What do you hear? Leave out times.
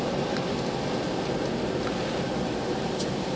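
Steady road and engine noise inside a moving Mercedes car's cabin, with a few faint ticks.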